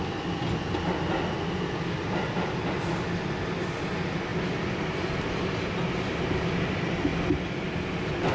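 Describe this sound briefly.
New York City Subway 2 train running, heard from inside the car: a steady rumble of wheels on rail with a few sharp clacks scattered throughout.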